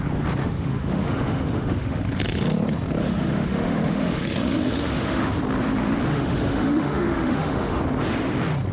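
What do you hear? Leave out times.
Motocross bike's engine running hard at race pace, close up from the rider's seat.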